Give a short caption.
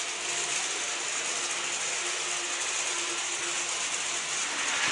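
N-gauge model trains, a KATO E259 series and a TOMIX 209 series, running on the track: a faint motor hum under a fast, steady clicking of small wheels over the rails.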